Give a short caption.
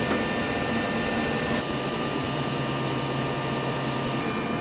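Machine tools running in a workshop: a grinding machine's spinning grinding wheel and motor give a steady whine with hiss. The pitch of the whine changes abruptly several times as the machine setup changes.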